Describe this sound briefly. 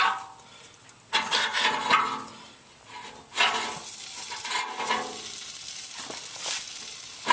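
Metal rotisserie spit and forks being worked loose from a cooked pork roast.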